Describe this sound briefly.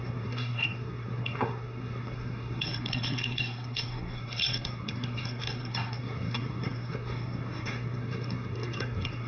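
Irregular light metal clinks and taps as the cylinder of a Honda TRX450R engine is worked down over the piston and rings, in clusters, over a steady low hum.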